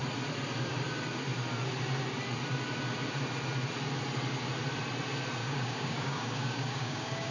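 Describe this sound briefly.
Steady rush of air around a Grob sailplane's cockpit in gliding flight on final approach, with no engine. Faint tones wander up and down in pitch above the rush.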